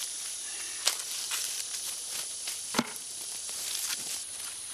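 Ears of sweet corn snapped off dry stalks by hand, with dry leaves and husks rustling; a few sharp snaps, the loudest about two and a half seconds in.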